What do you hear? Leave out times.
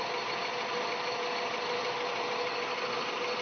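Honda B18C1 1.8-litre four-cylinder engine idling steadily, heard from under the car beside the spinning crank pulley and accessory belt.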